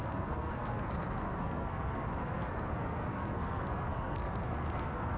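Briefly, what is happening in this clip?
Steady low rush of wind buffeting the camera's microphone high up on a tower facade.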